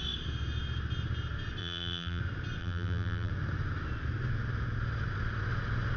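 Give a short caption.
Motorcycle engine running steadily at low riding speed, heard from the bike itself, amid the engines of other motorcycles riding alongside.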